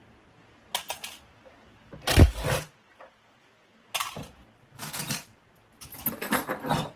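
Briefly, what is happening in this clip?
Metal tools and small-engine parts clinking and clanking as they are handled and set down.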